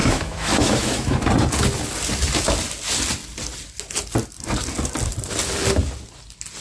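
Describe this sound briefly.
Plastic packaging crinkling and a cardboard box rustling as hands unpack tumblers, with scattered light knocks and clicks.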